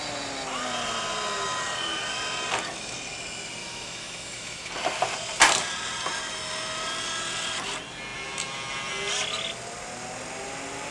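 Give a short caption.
Pioneer CLD-3070 LaserDisc player changing sides with its Alpha Turn auto-reverse mechanism. The disc spindle winds down with a falling whine, and small motors whir as the optical pickup is carried round to the other side of the disc.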